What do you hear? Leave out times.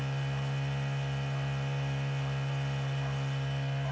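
Honda GX50 50cc air-cooled four-stroke outboard running at a steady throttle, a loud even drone that holds one pitch throughout.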